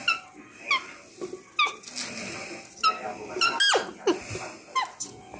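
Alexandrine parakeet giving a series of short squeaks and chirps, about seven in all, with the loudest a sharp falling squawk about three and a half seconds in.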